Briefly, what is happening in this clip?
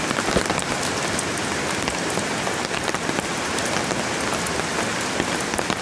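Steady rain falling, with many single raindrops ticking close by.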